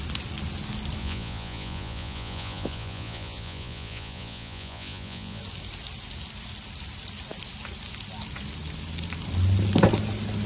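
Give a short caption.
Plow trucks working a snowy lot.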